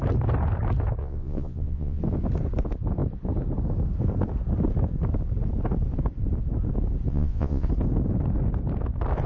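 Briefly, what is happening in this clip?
Strong wind buffeting the camera microphone in gusts, with waves washing against a rocky sea shore underneath.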